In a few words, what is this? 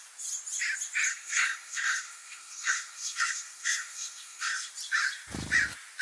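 songbird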